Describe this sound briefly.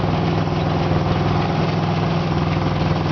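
Aquatic weed harvester's engine running steadily while its pickup conveyor lifts floating hydrilla out of the water, with a thin high whine coming and going.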